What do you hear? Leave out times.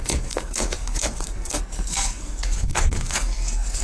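White slime being squeezed, pressed and stretched by hand, giving a dense run of wet crackles and pops, with several louder flurries along the way.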